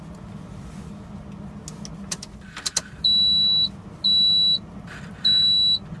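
Truck ignition key clicking as it is turned, then the dashboard warning beeper sounding: three high, even beeps about half a second long, roughly once a second, over a steady low hum.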